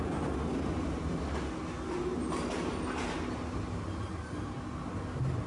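Industrial firewood processing line running, cutting and splitting logs and carrying them on conveyors: a steady mechanical hum and rumble with a few sharp knocks about two and a half seconds in.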